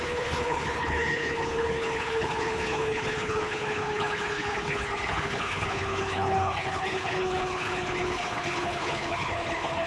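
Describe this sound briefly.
Chassis dyno drum and a dirt bike's rear wheel spinning down after a pull, giving a whine that falls slowly and evenly in pitch, over a low rumble.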